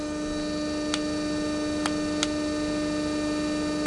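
Pulse motor–generator with a 24-pole rotor, running unloaded at about 1,500 RPM, giving a steady electrical hum with a high tone over it. A few faint ticks come through.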